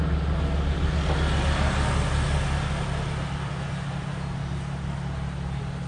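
Street traffic: a steady low engine hum, with vehicle noise that swells about a second in and then eases off.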